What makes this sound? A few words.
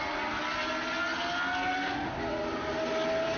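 racing car engine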